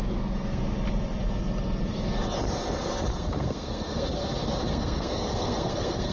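Off-road 4x4 driving through fresh snow, its engine droning with a steady low hum in the cab. About two seconds in, this gives way to a rougher rumble with wind noise.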